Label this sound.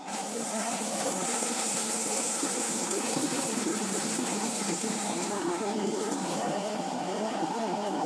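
foam shredder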